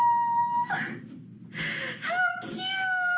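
A woman's two long, high-pitched squeals of excitement: the first held steady for about a second, the second starting about two seconds in with a short upward slide, then held to the end.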